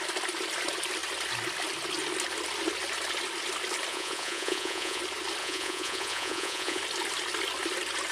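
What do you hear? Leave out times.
Stream water running steadily, an even rushing hiss that carries on unbroken.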